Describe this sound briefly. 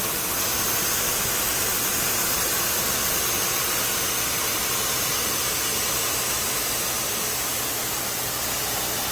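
Steady high hiss of a running BCF yarn line, its yarn-wrapped godet rolls spinning at speed. The sound is even and unbroken, with no beat or change.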